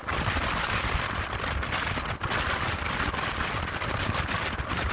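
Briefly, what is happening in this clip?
Wind rushing and buffeting over the microphone of a motorcycle at motorway speed, a steady hiss full of rapid crackles, over a low rumble of the engine and tyres on the road.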